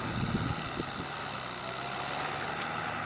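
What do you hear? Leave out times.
Kubota M6040SU tractor's diesel engine working under load as it pulls an implement through deep paddy mud.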